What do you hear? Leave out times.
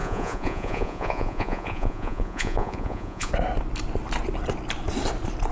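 Close-miked chewing of a mouthful of kimchi stew and rice, with irregular wet mouth clicks and smacks.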